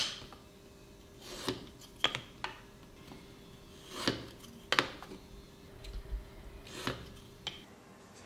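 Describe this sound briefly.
Woodworking hand tools and small pieces of wood being handled on a wooden workbench: a scattered series of sharp knocks and taps.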